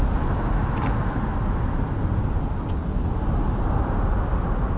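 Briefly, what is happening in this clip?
Road traffic on a city street: a steady rumble of cars going by.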